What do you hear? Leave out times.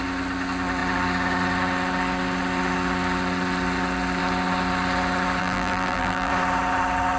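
Roban Superscale AS350 RC helicopter spooling up.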